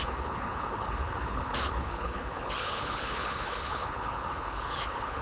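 Air spray gun hissing as it sprays coating: two brief trigger pulls, then a longer spray of about a second and a half about two and a half seconds in, and a faint short one near the end. The gun is fed from a compressor at about 40 psi, which proves too low.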